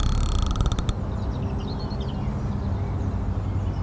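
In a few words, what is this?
fishing reel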